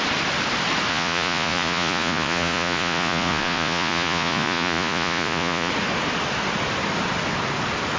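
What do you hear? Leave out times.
A large waterfall: falling water rushing steadily in an even hiss.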